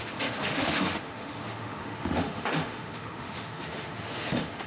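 Cardboard boxes being handled: a handful of short rustles and knocks as flaps and contents are moved, with the creak and shuffle of someone getting up from a wicker rocking chair.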